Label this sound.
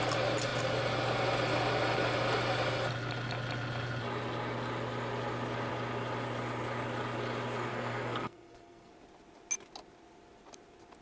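metal lathe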